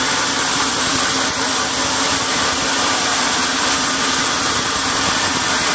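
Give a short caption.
Large horizontal band sawmill running and cutting lengthwise through a big log: a steady machine noise with a constant high-pitched tone.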